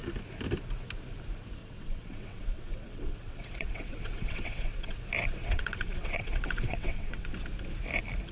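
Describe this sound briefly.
Boat motor running steadily at low speed while the boat is manoeuvred, a low even hum, with scattered light clicks and knocks on the boat.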